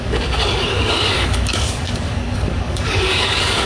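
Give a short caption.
Rotary cutter blade rolling through fabric on a cutting mat, trimming a seam allowance in three short, soft rasping passes.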